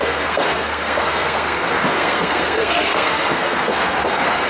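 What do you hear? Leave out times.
Metro-North passenger cars rolling past a station platform, with irregular clicks as the wheels cross rail joints.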